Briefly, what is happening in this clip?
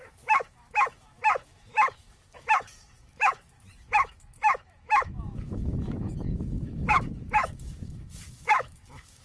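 A Keeshond barking at a feather on the ground.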